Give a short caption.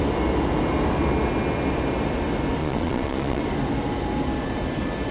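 OOYA RE2-1450D radial arm drill press running as its arm is raised up the column.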